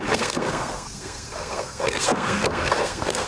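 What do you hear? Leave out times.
Paintball markers firing in quick, irregular bursts of sharp pops during close-range snap shooting.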